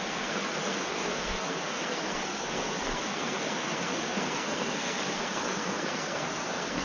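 Shallow mountain trout stream running, a steady, even rush of water.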